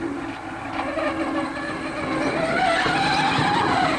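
Traxxas Slash RC truck on oversized monster truck tires accelerating: its electric motor and drivetrain whine rises in pitch and grows louder over the second half, then cuts off suddenly.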